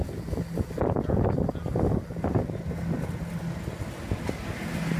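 Wind buffeting the microphone of a moving bicycle, with knocks and rattles, over the steady hum of a garbage truck's engine running as the bike rides past it.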